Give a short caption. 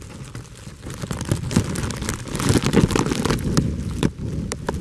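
Handling noise on the camera's microphone: rustling and crackling in uneven swells, with many sharp clicks scattered through it.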